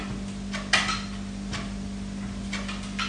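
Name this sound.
ring light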